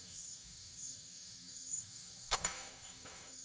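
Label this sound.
air rifle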